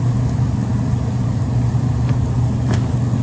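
Oil frying a tempering of dried red chillies, mustard seeds and dals in a small pan, with a faint sizzle and a couple of small pops near the end, over a steady low hum.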